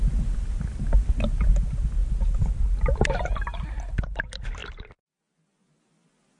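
Underwater water noise picked up by a camera in its housing: a low rumble of moving water with scattered clicks and crackles. It cuts off suddenly about four and a half seconds in.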